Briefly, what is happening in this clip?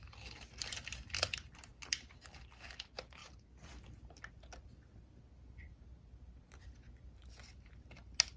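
A cat crunching and chewing a dry Churu Bits treat.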